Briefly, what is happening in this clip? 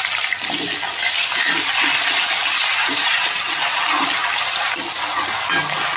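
Onions and ginger-garlic paste sizzling in hot ghee in a metal kadhai, stirred with a steel ladle that scrapes around the pan.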